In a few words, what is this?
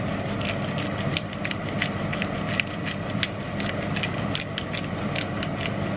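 pepper grinder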